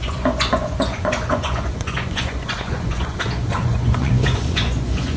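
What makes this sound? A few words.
dog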